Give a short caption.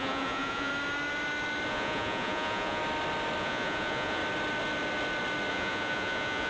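Single-cylinder ASP model engine of an RC aircraft running at high speed in flight, heard from just behind the engine with air rushing past.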